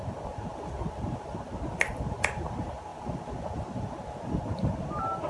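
Phone being dialled: two sharp clicks about half a second apart, then a short keypad beep near the end, over a faint steady hum.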